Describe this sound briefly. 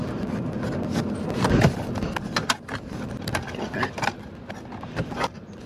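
Hard plastic centre console trim being handled and worked loose by hand: scattered clicks, knocks and plastic rubbing.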